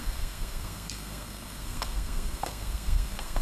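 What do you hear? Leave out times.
Computer mouse and keyboard clicks: about eight sharp single clicks at uneven intervals while a 3D model is being edited.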